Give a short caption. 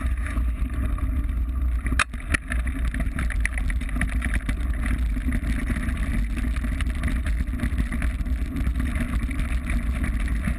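Steady rumble and wind buffeting on a mountain bike camera's microphone as the bike rolls over a gravel track.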